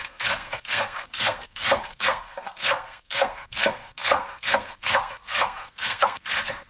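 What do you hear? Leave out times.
Chef's knife chopping vegetables on a wooden cutting board.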